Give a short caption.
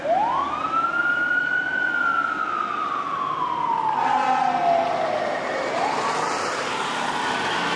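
Fire truck siren on a wail.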